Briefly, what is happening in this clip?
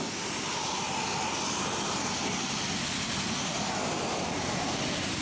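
High-pressure waterjet cleaner spraying galvanised steel angles.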